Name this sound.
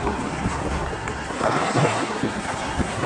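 wind and waves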